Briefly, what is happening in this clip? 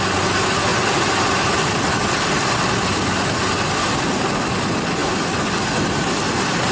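Kubota DC70 rice combine harvesters running steadily under load as they cut and thresh rice. Their diesel engines and threshing machinery make a continuous, even drone.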